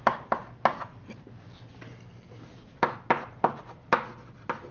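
Chalk tapping on a blackboard while equations are written: a quick run of sharp taps, a pause of about two seconds, then another run of taps.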